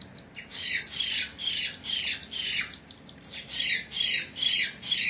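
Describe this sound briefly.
Cockatiel nestlings begging to be fed by a parent.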